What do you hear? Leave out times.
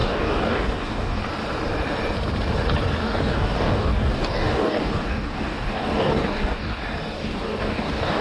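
Mountain bike riding fast down a dirt singletrack: tyres rolling over dirt and the bike rattling, with wind buffeting the microphone.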